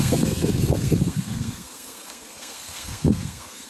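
Wind buffeting the microphone in a low, uneven rumble that dies away about two seconds in, followed by one short low bump a little after three seconds.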